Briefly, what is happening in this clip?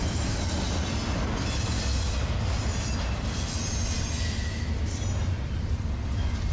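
Double-stack intermodal container freight train rolling past close by: a steady rumble of wheels on rail, with high-pitched wheel squeal that comes and goes.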